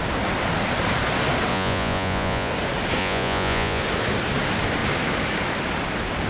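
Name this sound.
ocean surf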